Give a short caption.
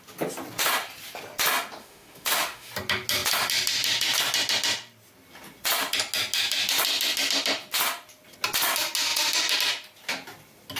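Hammer knocking hardwood dowels through the glued joints of a timber window sash.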